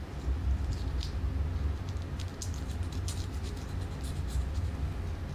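Fillet knife cutting through a red drum's thick scales and flesh, a run of short scratchy clicks and crackles, over a low steady hum.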